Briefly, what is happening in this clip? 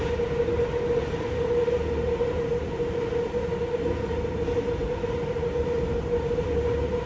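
Busan Metro Line 1 1000-series train with Toshiba PMSM drive running, heard from inside the passenger car: a steady rumble of wheels on rail under a constant mid-pitched tone.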